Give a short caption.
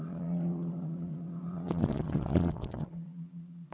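Racing car engines running out on the circuit, their notes falling and rising in pitch, over a steady low hum.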